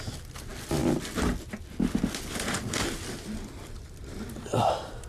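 Handling noise as a 3D printer's metal base unit is lifted out of its polystyrene foam packing: foam rubbing against foam and metal, plastic sheet rustling, and a scatter of light knocks, busiest between about a half and three and a half seconds in, with one short sliding scrape near the end.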